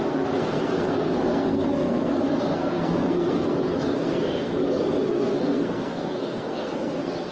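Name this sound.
jet engine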